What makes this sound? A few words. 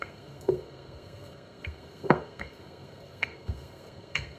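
rolling pin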